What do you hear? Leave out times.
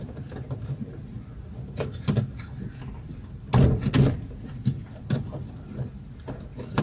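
Plastic car door trim being handled and pressed into place by hand.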